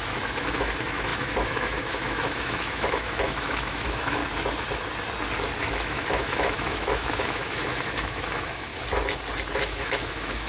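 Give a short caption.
Spicy ramen-and-rice-cake broth bubbling at a steady boil in a pan, with scattered light clicks of a plastic spatula stirring against the pan.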